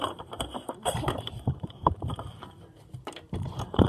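Handling noise of a phone held against clothing: pajama fabric rustling and rubbing over the microphone, with scattered small knocks and a louder bump near the end.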